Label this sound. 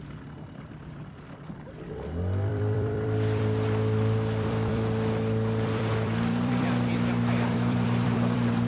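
outboard motor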